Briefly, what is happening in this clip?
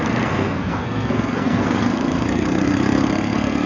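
Road traffic running steadily.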